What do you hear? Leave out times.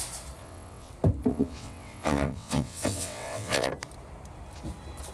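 Low steady rumble of a car's interior.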